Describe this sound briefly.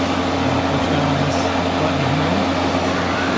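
EGO LM2135SP dual-blade battery mower running steadily, a whir like a loud fan.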